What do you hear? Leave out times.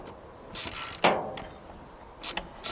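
Socket ratchet on a long extension bar clicking in short runs while undoing the clutch master cylinder's mounting nut.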